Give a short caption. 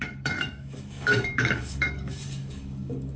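Metal tools and tank parts clinking and clanking in several separate short strikes while the nut on a hydropneumatic tank's valve is loosened.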